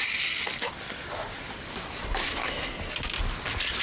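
Scattered light clicks and short rustles of hands handling small plastic toy pieces and an inflated plastic balloon tube.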